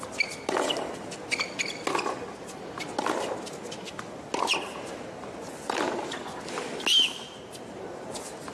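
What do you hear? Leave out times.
A tennis rally on a hard court.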